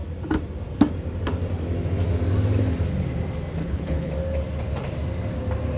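Four sharp knocks about half a second apart as hands fit the plastic CVT cover of a Honda Vario scooter back into place, then a low steady hum swells up behind them.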